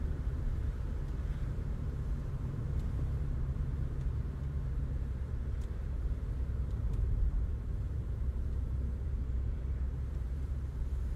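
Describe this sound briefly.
Car driving at a steady pace, heard from inside the cabin: a continuous low rumble of engine and road noise.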